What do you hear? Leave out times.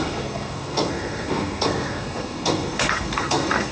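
Light plastic clicks and taps as hands work a nozzle piece into an inkjet ink cartridge.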